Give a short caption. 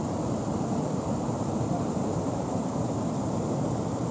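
Steady rushing noise of water, as from heavy rain and floodwater pouring over rocks.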